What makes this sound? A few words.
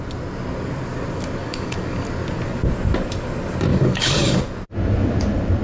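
impact driver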